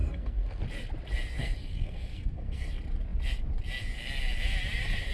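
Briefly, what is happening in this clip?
Small boat's motor running.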